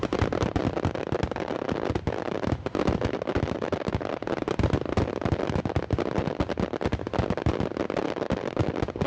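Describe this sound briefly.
Starmine fireworks barrage.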